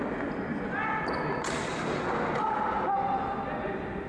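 Voices echoing in a large sports hall, with one sharp clack about one and a half seconds in.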